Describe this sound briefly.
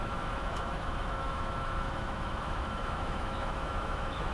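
Steady low background noise.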